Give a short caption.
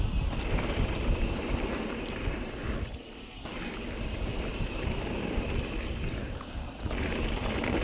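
Wind rushing over the microphone of a camera mounted on a mountain bike descending a dirt trail, mixed with the tyres rolling on dirt and the bike rattling over bumps. The noise is loud and heavy in the lows, dropping briefly a few times.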